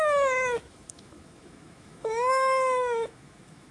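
Tabby cat meowing twice: two drawn-out meows of about a second each, the first ending just under a second in, the second starting about two seconds in and rising then falling in pitch.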